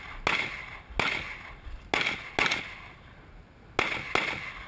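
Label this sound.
pistol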